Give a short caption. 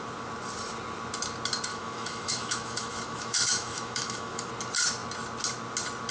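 Small metal clicks and scrapes as the tiny side screws are worked out of a camera T-ring in the hands.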